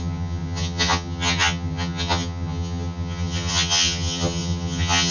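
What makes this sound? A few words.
computer keyboard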